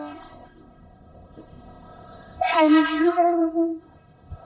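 Mumbai suburban local train's electric-multiple-unit horn sounding as the train departs. One blast ends about a second in, then a much louder blast of about a second and a half follows, opening with a brief higher note.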